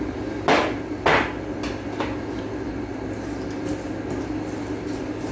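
Two sharp knocks of kitchenware on glass, about half a second apart: the measuring cup and sugar canister knocking against the glass bowl and glass tabletop. They are followed by a few light clinks of a fork stirring sugar into beaten eggs in a glass bowl.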